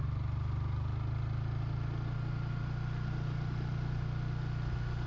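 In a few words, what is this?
motorcycle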